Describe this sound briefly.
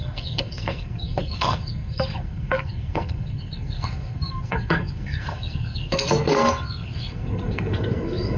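Chickens clucking.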